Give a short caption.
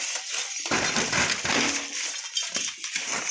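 Hand shovels, hoes and an iron bar digging into sand and gravel: irregular scraping and crunching strokes with occasional sharper knocks of metal on stone.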